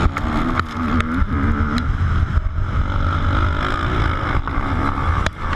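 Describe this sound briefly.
KTM motocross bike's engine at race pace, its revs climbing and falling again and again as the rider shifts and works the throttle. A few brief drops in the sound come where the throttle is chopped.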